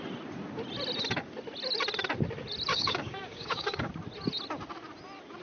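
Gentoo penguin braying: about five loud, harsh, pulsed calls in quick succession in the middle. Behind them is the steady mixed calling of the rookery.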